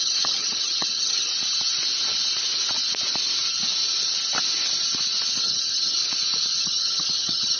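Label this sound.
insects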